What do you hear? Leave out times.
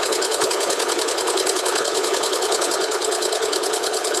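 Electric domestic sewing machine running steadily at a fast, even pace, sewing a zigzag stitch along a raw fabric edge to keep it from fraying.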